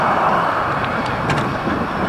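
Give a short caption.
Wind buffeting the microphone of a moving bicycle's camera, mixed with tyre noise on rough asphalt.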